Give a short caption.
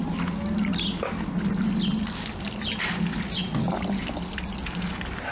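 Chickens clucking and calling.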